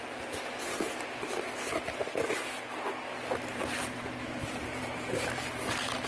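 Cardboard shipping box being opened by hand: flaps rustling and scraping as they are folded back, with a few sharp cardboard knocks, the loudest about three and a half seconds in.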